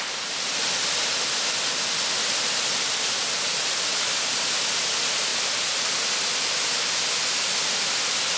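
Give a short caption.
Waterfall and stream water rushing steadily over rocks, a continuous hiss of falling and tumbling water.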